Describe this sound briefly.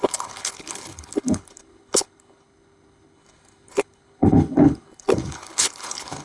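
Plastic-gloved hand mixing and squeezing crumbly flour dough in a bowl: soft crinkling of the disposable glove and rustling of the dough.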